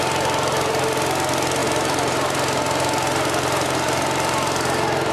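Firefighters' foam generator running with a steady, loud mechanical drone as it blows out foam.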